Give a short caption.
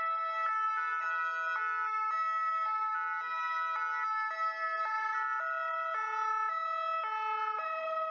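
French two-tone sirens of a fire-brigade VSAV ambulance and a SMUR emergency doctor's car, each switching back and forth between two pitches.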